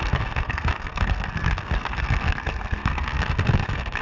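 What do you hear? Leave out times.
Motorcycle riding at a steady pace, its engine running under steady wind and road noise on the camera's microphone.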